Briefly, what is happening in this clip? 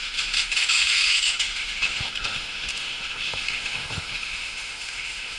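Chairlift running over a lift tower's sheave wheels.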